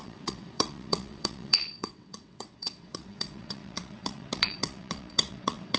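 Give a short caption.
Slate pencil pieces being crushed with a pestle in a stone mortar.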